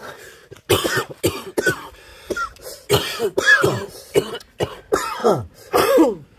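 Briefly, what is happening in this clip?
A man coughing in a long, harsh fit of a dozen or more hacking coughs in quick succession, many trailing off in a falling, groaning voice: smoker's coughing after drawing on a pipe.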